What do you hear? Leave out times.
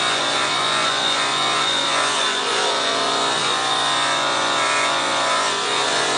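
Electric rotary buffer spinning an airway buffing wheel loaded with cutting compound against an aluminum snowmobile tunnel: a steady high motor whine over a lower hum.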